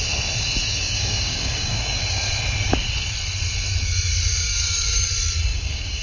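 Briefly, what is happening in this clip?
Zipline trolley running fast along a steel cable, a steady whirring hiss mixed with wind rushing over the microphone.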